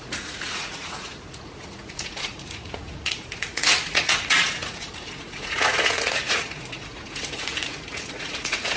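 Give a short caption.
Paper and clear plastic packaging being unwrapped by hand: irregular crinkling and rustling in bursts with short pauses, and a few sharper crackles.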